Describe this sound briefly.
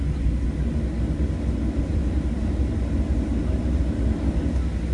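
Steady low rumble of jet engines and the airframe heard inside a Boeing 737's cabin as the airliner rolls on the ground, with a faint steady hum running through it.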